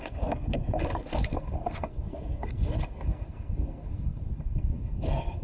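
Footsteps crunching on a gravel shore in an irregular run of knocks and scrapes, with clothing rustling and a landing net being handled and picked up near the end.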